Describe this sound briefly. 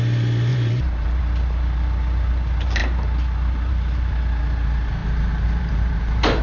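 Telehandler engine running steadily as it lifts a large framed wall.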